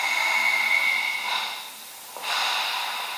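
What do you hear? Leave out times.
Ice hockey rink during play: skates scraping and hissing on the ice in a steady wash of noise.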